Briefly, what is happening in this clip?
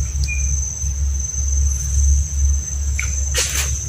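Insects in the mangroves keeping up a steady, high-pitched drone over a low rumble.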